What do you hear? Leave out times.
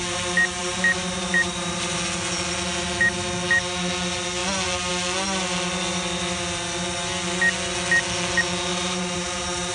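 White DJI Phantom quadcopter hovering low, its propellers giving a steady buzzing hum whose pitch wavers briefly a few times as the motors adjust.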